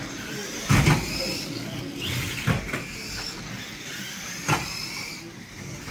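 Radio-controlled 1300 stock cars racing on an indoor carpet track, their electric motors whining up and down in pitch over tyre noise. Sharp knocks from car contact sound four times, the loudest about a second in.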